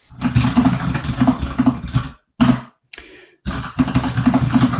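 Rapid typing on a computer keyboard: dense runs of keystrokes, broken by a short pause near the middle with a couple of single key presses.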